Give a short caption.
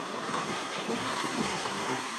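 Water splashing and sloshing as horses wade through a shallow stream, a steady watery noise, with indistinct voices of riders mixed in.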